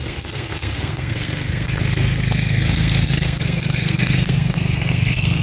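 Burning rice-straw pile crackling, with many sharp pops over a low rumble that swells about a second in.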